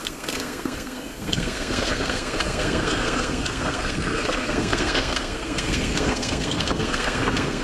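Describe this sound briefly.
Mountain bike riding fast down a dirt singletrack.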